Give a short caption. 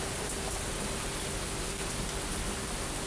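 Steady rain falling.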